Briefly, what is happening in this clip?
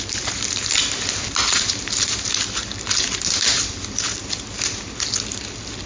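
Yellow store-bought slime with glitter flakes pulled from its plastic container and stretched by hand.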